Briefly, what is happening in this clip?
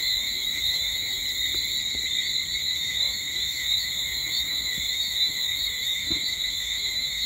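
A steady chorus of calling insects: an unbroken, high-pitched ringing at several pitches at once.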